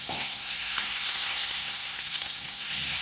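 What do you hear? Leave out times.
Crushed ginger sizzling in hot oil in a pan, a steady hiss, stirred with a wooden spatula that scrapes the pan a couple of times.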